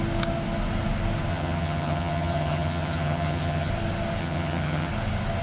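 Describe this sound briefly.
Distant diesel engine of a Cat 573C wheeled feller buncher running steadily, a constant whine held over the low engine rumble.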